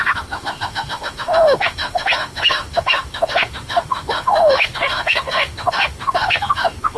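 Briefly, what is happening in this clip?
Chukar partridges calling.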